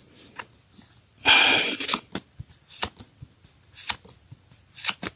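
Pokémon trading cards flipped through by hand, each card slid off the stack with short flicks and scrapes of card against card, and a longer, louder rustle about one and a half seconds in.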